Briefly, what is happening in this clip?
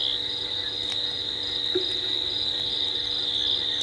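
Night chorus of insects: a steady high trill.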